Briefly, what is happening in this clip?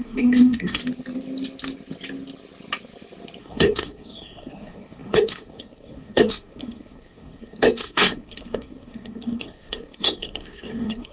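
Irregular sharp clicks and light metallic knocks from a UPS inverter's circuit board, heatsink and metal casing being handled with tools.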